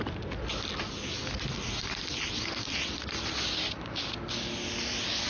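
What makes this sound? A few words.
spray can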